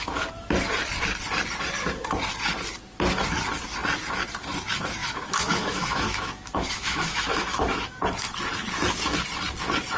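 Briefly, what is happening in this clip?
A spoon stirring and scraping a mix of white glue and shaving foam around a small plastic tub: steady scraping with frequent small clicks of the spoon against the plastic.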